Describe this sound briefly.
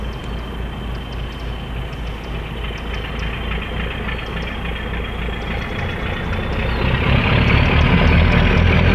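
Diesel locomotive engine idling.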